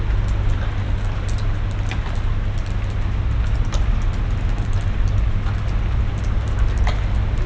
the city, the country & me: july 17, 2012
99 facets of rain
Berlin, Germany, 17 July 2012, 02:04